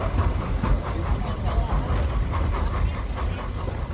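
Steady low rumble of La Trochita, the 100-year-old narrow-gauge steam train, running along its track, with passengers' voices faint in the background.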